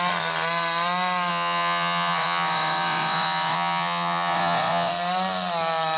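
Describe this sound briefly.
STIHL MS 881 two-stroke chainsaw at full throttle, cross-cutting a thick teak log. The engine holds a high, steady pitch, dipping briefly several times as the chain bites into the wood.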